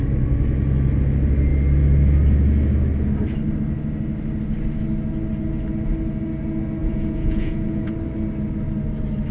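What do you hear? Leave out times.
Mercedes-Benz Citaro city bus engine idling while the bus stands still.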